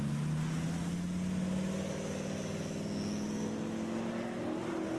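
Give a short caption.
Car engine pulling under light throttle at a steady, slowly climbing pitch.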